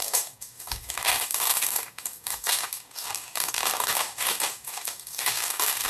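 Thin clear plastic bag crinkling and rustling in irregular crackly bursts as it is pulled off a small cardboard card box by hand.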